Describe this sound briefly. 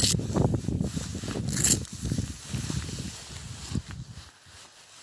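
Bare feet walking on grass, soft swishing steps. A loud low buffeting on the microphone.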